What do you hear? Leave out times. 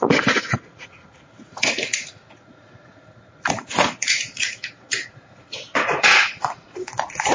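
Plastic shrink-wrap crinkling and tearing in irregular bursts as it is stripped off a cardboard box of trading cards, with the box handled and opened.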